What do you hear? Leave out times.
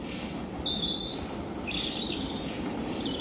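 Songbirds singing a string of short chirping and sliding whistled notes, over a steady low background rumble.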